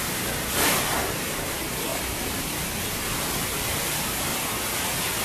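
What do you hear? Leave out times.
Steady rushing water noise of heavy rain and surf.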